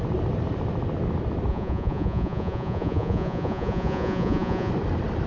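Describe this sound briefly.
Steady wind buffeting the microphone: a continuous low rumble with hiss.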